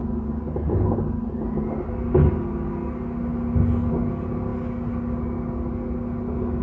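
Refuse collection lorry running steadily down the street, its engine a low hum and rumble, muffled through a closed window. A single sharp clunk about two and a half seconds in, and a softer bump a second or so later.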